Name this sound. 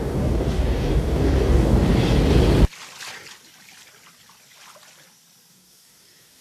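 TV static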